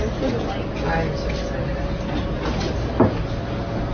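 A single sharp knock about two and a half seconds in as a plastic seedling tray with a clear dome is set onto a mini-greenhouse shelf, over faint background voices and a low steady hum.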